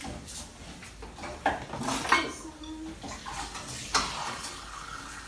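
Metal cooking pot and utensils clinking and knocking at the stove, with a few sharper clinks, the loudest about two seconds in.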